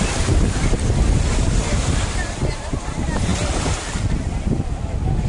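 Sea surf washing in over shallow water onto a sandy beach, with strong wind rumbling on the microphone. The hiss of the water eases about two-thirds of the way through.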